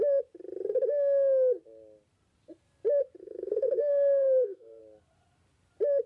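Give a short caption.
Puter pelung (domestic ringneck dove) cooing.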